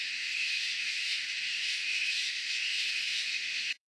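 Steady night-time insect chorus, cricket-like, with hiss from the trail camera's microphone. It cuts off abruptly just before the end.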